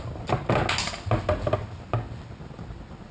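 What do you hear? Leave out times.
A few light tool clicks.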